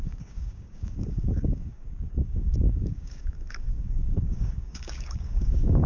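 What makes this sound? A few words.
wind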